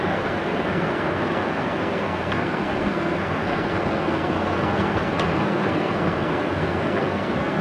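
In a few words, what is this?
background noise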